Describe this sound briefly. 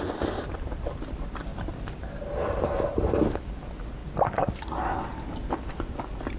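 Close-miked eating of fresh napa cabbage kimchi.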